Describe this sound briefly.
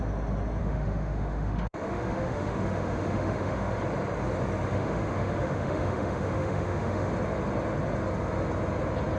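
Diesel engine of a John Deere tracked knuckleboom log loader running steadily under load as it handles and loads logs onto a log truck.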